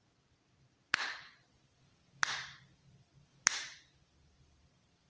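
Three sharp finger snaps, about a second and a quarter apart, each one a click for the sound-sensor module that steps an Arduino traffic light to its next state.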